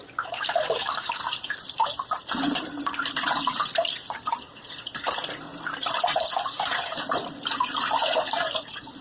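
Water splashing in a filled sink basin as hands scoop it onto the face, in uneven bursts with a short lull near the end: a post-shave rinse washing off the shaving lather.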